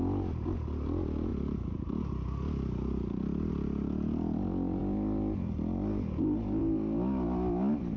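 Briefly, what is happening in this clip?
Dirt bike engine running under riding load, its pitch rising and falling again and again as the throttle is opened and closed.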